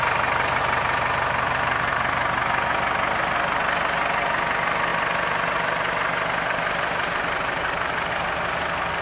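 McCormick CX95 tractor's diesel engine idling steadily, growing slightly fainter toward the end.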